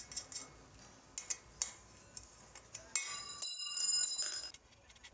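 Light metal clicks of a bolt being threaded by hand into a freshly set rivnut in a bicycle frame tube, then, a little past halfway, a bright metallic ringing that holds steady for about a second and a half and stops sharply.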